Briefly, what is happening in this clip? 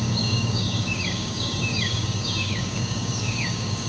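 Evening field ambience: a steady chorus of insects.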